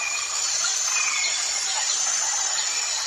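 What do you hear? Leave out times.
Background ambience of insects chirring steadily at a high pitch.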